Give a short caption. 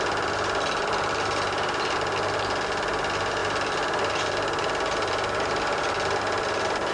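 Super 8 film projector running: a steady mechanical whirr and clatter with a faint pulsing hum and a few small clicks.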